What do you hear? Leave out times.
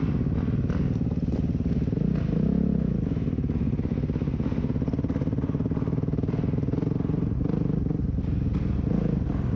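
Dirt bike engine running at a steady, moderate throttle, heard close up from the rider's position.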